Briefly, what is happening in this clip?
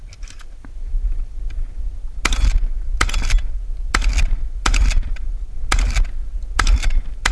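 Shotgun firing birdshot in two fast strings of shots, each of roughly ten shots.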